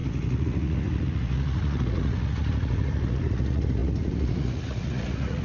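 Motorcycle engines running steadily as bikes ride slowly past on cobbles.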